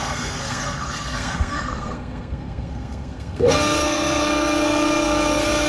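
Hydraulic baler's pump motor starting up about three and a half seconds in with a brief rising whine, then running with a steady hum that grows louder near the end. Before it there is a noisy rustle of handling at the strapped bale.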